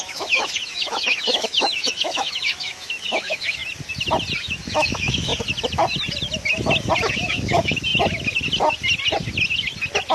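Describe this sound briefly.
Domestic hens clucking in short repeated calls while chicks peep continuously in a high thin chorus as they forage together.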